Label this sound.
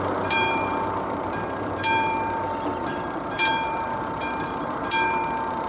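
crossing bell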